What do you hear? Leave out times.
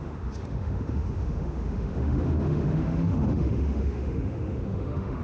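City street traffic.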